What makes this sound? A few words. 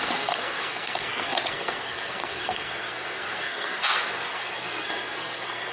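footsteps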